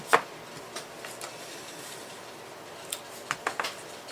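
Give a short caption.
Sharp clicks of small hand work on a loudspeaker voice coil's magnet-wire leads while the varnish is being cleaned off them.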